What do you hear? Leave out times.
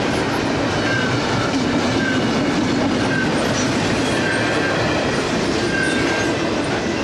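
Double-stack container train rolling past a level crossing: a steady rumble and clatter of steel wheels on the rails.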